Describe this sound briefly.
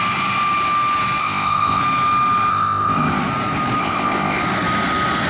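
de Havilland DH.112 Venom's single Ghost turbojet whining steadily as the jet taxis, a high tone riding over the engine noise.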